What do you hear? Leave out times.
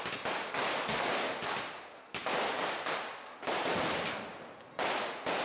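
A string of firecrackers going off in rapid, dense cracks.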